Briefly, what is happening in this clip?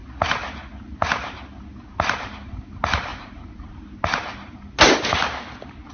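Rifle shots on a shooting range from .22 rimfire rifles, including a Sako Quad Range.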